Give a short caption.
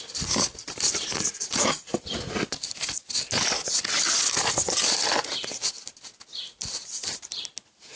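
Microphone handling noise.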